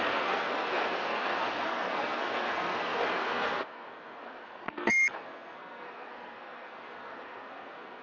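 Radio receiver static between transmissions on a CB radio: loud, even hiss for about four seconds that drops to a softer hiss. About four and a half seconds in, a short, loud beep breaks through, like a roger beep or a keyed-up carrier.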